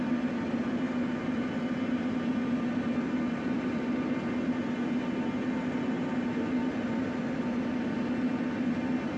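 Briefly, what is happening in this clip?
Moscow metro 81-717.5/714.5 train standing at the platform, its on-board machinery giving a steady, multi-toned electrical hum.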